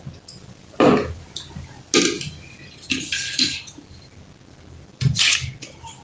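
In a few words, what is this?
paint bottle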